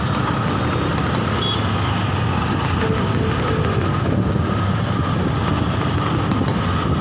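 Steady engine and road noise of a ride through town traffic among motorcycles and scooters, with a faint steady whine.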